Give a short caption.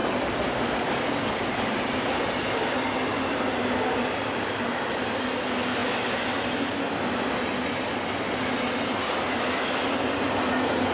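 Double-stack container freight train passing close by on the near track: a steady, loud noise of steel wheels running on the rails.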